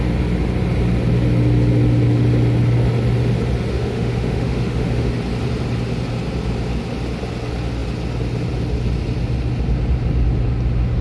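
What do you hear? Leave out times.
Automatic car wash running, heard from inside the car's cabin: a steady wash of water spray and machinery on the car body.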